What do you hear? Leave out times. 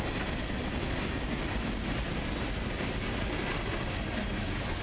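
Long mixed freight train's cars rolling past close by: a steady rumble and clatter of steel wheels on the rails.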